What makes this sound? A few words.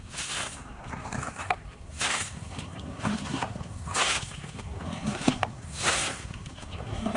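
mud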